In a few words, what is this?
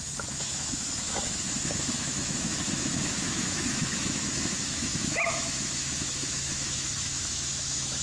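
dog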